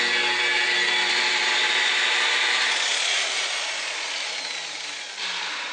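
DeWalt variable-speed polisher with a black foam pad running at about 1200 RPM, buffing compound on a car's clear-coated quarter panel. About two and a half seconds in it is switched off and winds down, fading away.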